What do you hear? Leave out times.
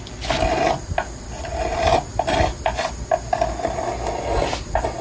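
Small violin maker's plane shaving wood from the arch of a violin top in quick, short rasping strokes.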